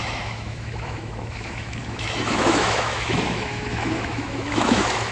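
Shallow sea water washing and splashing, with surges about every two to three seconds.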